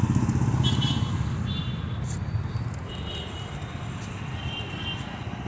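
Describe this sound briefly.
Road traffic.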